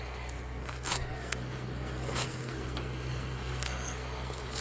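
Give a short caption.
Dry, fibrous palm leaf sheaths being torn away by hand at the tree's crown: irregular crackling and sharp snaps of brittle fibre breaking, a dozen or more scattered through, over a steady low rumble.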